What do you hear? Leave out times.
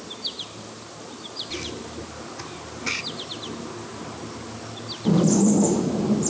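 Forest ambience: small birds give short, quick chirps and trills over a faint background.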